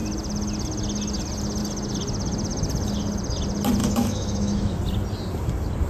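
Outdoor ambience: a high, rapid, even trill that stops about four seconds in, over a low steady hum and faint chirps, with one sharp click about three and a half seconds in.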